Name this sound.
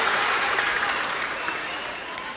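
applause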